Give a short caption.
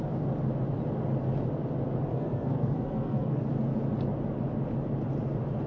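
Vehicle engine and road noise while driving: a steady low hum.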